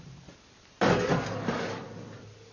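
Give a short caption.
A metal baking tray being slid onto the rack of a Rawmid steam oven. A few light knocks.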